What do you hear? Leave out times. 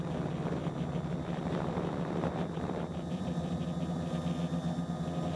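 Quadcopter's four 1000 kV brushless motors and 10×4.5 propellers humming steadily in flight, heard from the craft's own camera.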